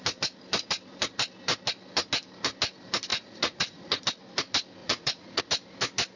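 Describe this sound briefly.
Hand hammer beating a red-hot steel cleaver blade on a steel anvil block, forging it to shape: a long run of rapid, evenly spaced metallic blows, with a low steady hum underneath.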